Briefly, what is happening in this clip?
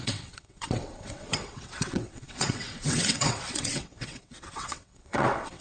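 Metal gears, shafts and frame parts of a teaching-model differential clinking and knocking as they are handled and set down on a cloth-covered table.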